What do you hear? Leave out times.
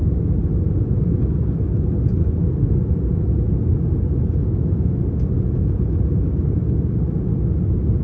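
Steady deep roar of engine and airflow noise inside the cabin of an Airbus A321 airliner in flight, unchanging in level.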